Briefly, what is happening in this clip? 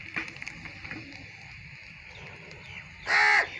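A crow cawing.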